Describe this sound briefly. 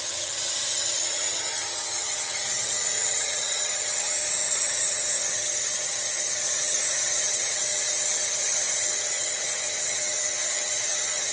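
A machine's steady high-pitched whine with several steady tones.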